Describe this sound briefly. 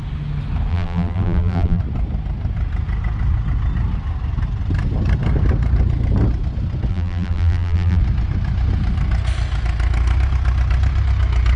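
Ford Seree tractor's diesel engine running loud through its exhaust as the tractor works the dirt with a rear disc implement.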